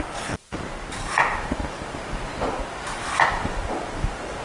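Chef's knife cutting a raw potato on a wooden cutting board: the blade knocks sharply on the board a few times, about two seconds apart.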